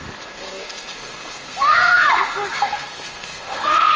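A young child's high-pitched voice calls out, rising and falling in pitch, about two seconds in, and again near the end; in between, only quiet outdoor background.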